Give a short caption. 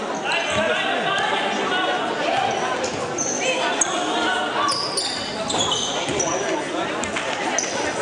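Indoor football in a sports hall: the ball thudding off feet and the hard floor again and again, with short high squeaks of shoes and players' shouts and spectator voices ringing in the echoing hall.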